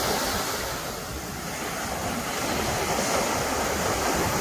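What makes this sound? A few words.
surf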